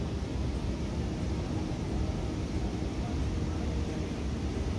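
Waterfall water rushing into a rock pool, a steady, even noise without breaks.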